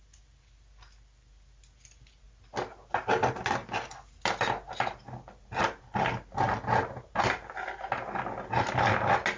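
Repeated scratching strokes of a steel caliper jaw scribing a layout line into marker-inked metal, starting about two and a half seconds in and going on in quick, irregular strokes.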